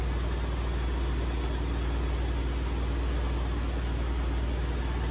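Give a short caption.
Semi-truck diesel engine idling with a steady low hum.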